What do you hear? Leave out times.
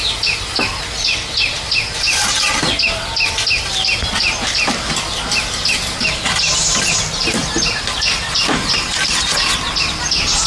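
Chickens clucking.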